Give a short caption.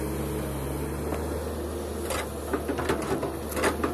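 Kobelco SK210LC hydraulic excavator's diesel engine running steadily under digging load, with several sharp knocks and clanks of the bucket against earth and stones at intervals.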